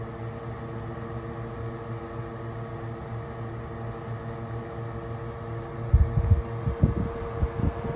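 Holmes HAWF-2021 twin window fan running on high, its two motors giving a steady white noise with a steady hum of several tones over it. About six seconds in, irregular gusts of wind start buffeting the microphone.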